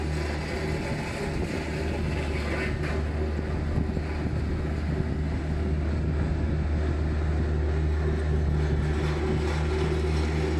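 A vehicle engine running steadily at idle close by: an unbroken low hum with a noisy hiss over it.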